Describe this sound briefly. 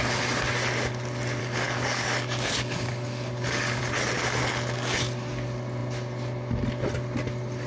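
Irregular bursts of rustling and crinkling as a soft blanket and packaging are handled close to the microphone, with a few sharper crackles, over a steady low hum.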